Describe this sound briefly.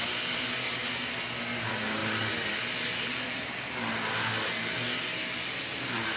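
Cordless stick vacuum running as its powered brush head is pushed back and forth over a rug: a steady suction hiss over a low motor hum, its pitch rising and falling slightly with the strokes.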